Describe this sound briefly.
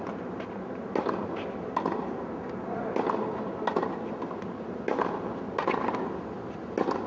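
Tennis ball struck by racquets in a rally.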